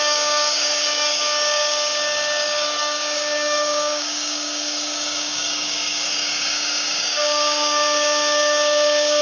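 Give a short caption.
CNC router spindle whining steadily as its bit cuts a relief carving into a wooden door panel, over the hiss of the cutter in the wood.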